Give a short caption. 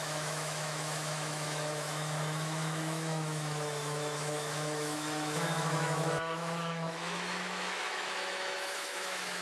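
Electric random orbital sander running against a wooden board, a steady motor hum whose pitch dips and shifts as it is pressed and moved.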